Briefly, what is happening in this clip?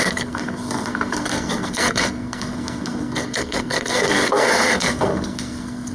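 Hands handling and fitting together the foam parts of an X-UAV Clouds RC plane airframe on a table: irregular clicks, knocks and short scraping rustles, with a few louder knocks.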